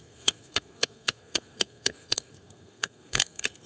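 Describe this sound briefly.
A hand tool striking and chipping at rock.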